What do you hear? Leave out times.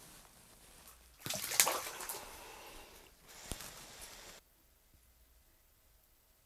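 A walleye released back down an ice-fishing hole.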